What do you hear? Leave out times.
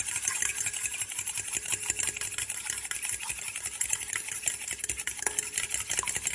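A fork whisking egg and milk in a stainless steel bowl.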